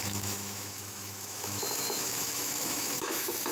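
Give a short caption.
Sliced onions and tomatoes sizzling as they fry in oil in a metal kadai.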